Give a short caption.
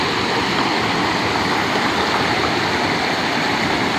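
Steady rush of a flowing river over a shallow bed.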